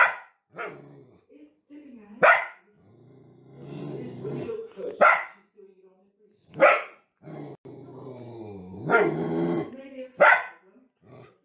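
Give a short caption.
A series of recorded dogs barking, played one clip after another.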